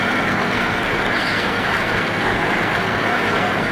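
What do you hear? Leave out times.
Steady machine-shop din.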